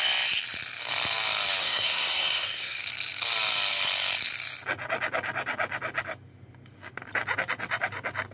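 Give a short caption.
Small angle grinder with an abrasive cutting disc cutting through a PVC sheet.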